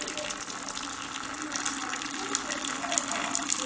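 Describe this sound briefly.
Steady running and splashing of water: jets spouting from holes in the side of a water-filled plastic bottle and falling into a sink, with a tap running.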